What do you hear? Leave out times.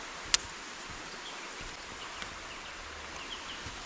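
Footsteps on the metal grating deck of a wire suspension footbridge: dull thuds and a few sharp clinks.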